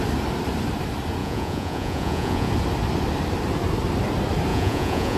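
Steady rushing of pumped water pouring up the slope of a sheet-wave surf simulator ride.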